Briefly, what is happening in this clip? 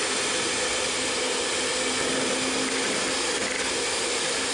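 Electric stand mixer's twin beaters running at a steady speed, creaming butter in a plastic bowl. A brief click comes first.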